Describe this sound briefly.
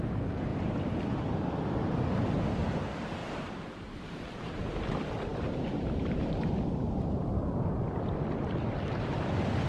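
Waves breaking and washing up a sandy beach, with wind buffeting the microphone.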